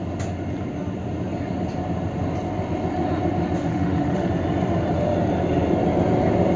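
Narrow-gauge diesel locomotive approaching on the adjacent track, its engine drone growing steadily louder.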